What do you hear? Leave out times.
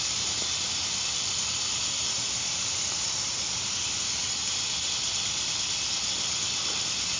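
A steady, even hiss that cuts in suddenly and holds at one level without change.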